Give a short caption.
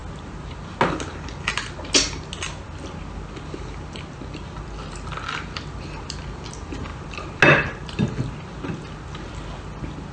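Eating sounds of a person eating meat and rice by hand: chewing and biting, with scattered sharp clicks and knocks.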